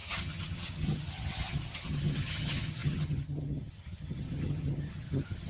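Irregular rustling and crackling of footsteps through leaf litter and undergrowth, over a low rumble of wind on the microphone.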